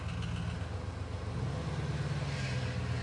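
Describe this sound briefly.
A vehicle's engine idling with a steady low hum.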